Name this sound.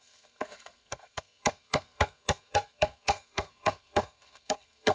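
machete chopping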